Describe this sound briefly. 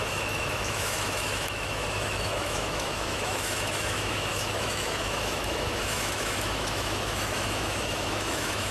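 Ex-SNCB series 73 diesel shunting locomotive moving slowly.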